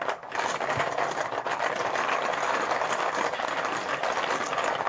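Plastic chips being shaken and stirred in a bucket, a dense continuous clatter that stops suddenly at the end as one chip is drawn.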